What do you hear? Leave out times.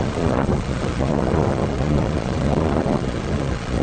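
Steady wind buffeting on the microphone while riding a bicycle along an asphalt road, with rumble from the moving ride.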